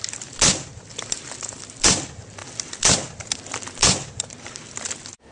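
Four suppressed rifle shots about a second apart, fired by a 5.56 AR-15 with an 11.5-inch barrel and a QSM titanium thread-on suppressor, shooting M855 rounds. Fainter clicks sound between the shots.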